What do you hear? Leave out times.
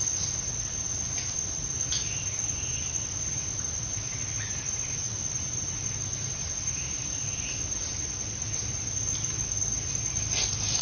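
Steady high-pitched insect chorus of tropical rainforest.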